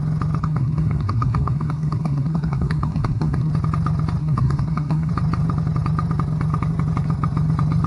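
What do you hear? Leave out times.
Polaris Predator 90 ATV engine running.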